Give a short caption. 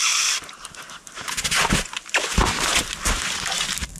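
Camping sleeping gear being handled and arranged: scattered crinkles, crunches and knocks.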